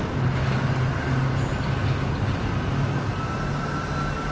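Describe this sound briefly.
Alsthom diesel-electric locomotive passing, its engine running with a steady low hum while its wheels clack over rail joints and points.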